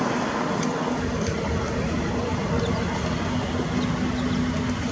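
Steady low hum with an even background hiss, and a few faint, short high chirps now and then.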